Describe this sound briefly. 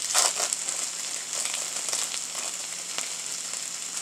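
Mayo-slathered bread and a slice of smoked turkey sizzling steadily on a griddle set to 325, with fine crackles throughout.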